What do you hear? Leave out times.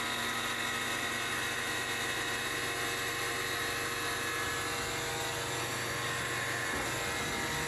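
CNC vertical milling machine's end mill cutting bevels on steel knife blades under flood coolant: a steady spindle and cutting whine with coolant spray.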